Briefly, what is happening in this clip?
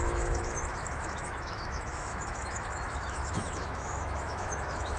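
Small birds chirping over a steady low rumble of wind on the microphone.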